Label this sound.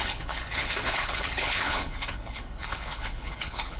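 card pack wrapper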